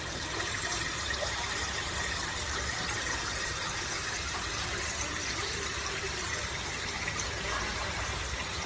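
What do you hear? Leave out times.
Aquarium sponge filter driven by air, bubbling and trickling steadily, over a low steady hum.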